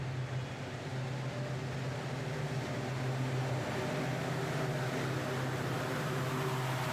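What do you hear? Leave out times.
WDP4D diesel-electric locomotive's two-stroke EMD engine running under power as it approaches and passes at speed: a steady low engine drone that grows louder.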